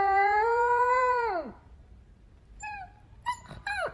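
Husky-type puppy howling. A long, wavering howl drops in pitch and breaks off about one and a half seconds in. A few short whimpers follow, then a new howl starts near the end.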